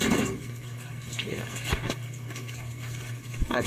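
Solar inverter running with a steady low hum, and one sharp click about two seconds in.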